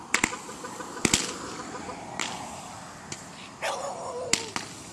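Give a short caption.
Fireworks firing in a rapid barrage.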